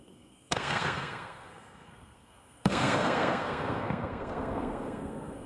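Two aerial firework bursts about two seconds apart, each a sharp bang followed by a long fading tail of crackle and rumble, the second tail lasting longer.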